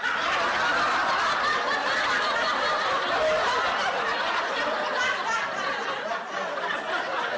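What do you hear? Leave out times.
Several people laughing together.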